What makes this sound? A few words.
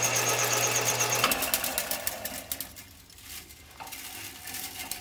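drill press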